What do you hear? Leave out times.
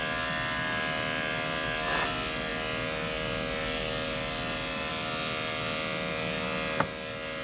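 Andis electric dog clipper running with a steady buzz as it shaves a Yorkie puppy's coat.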